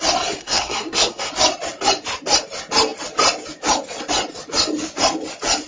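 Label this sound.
rubbing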